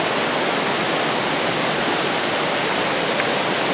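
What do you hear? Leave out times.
Rushing river water, a steady hiss that jumps abruptly in level several times.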